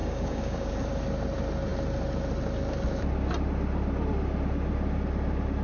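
Diesel engine of an Iveco Daily campervan idling steadily just after being started, heard from inside the van. A little past halfway the low rumble grows louder and the higher hiss drops away.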